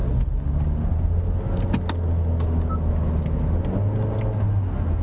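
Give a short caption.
Cabin noise inside a 2022 Honda City RS on the move: a steady low drone from the 1.5-litre engine and the road, with little tyre noise on a rough road, which is the sign of good noise insulation.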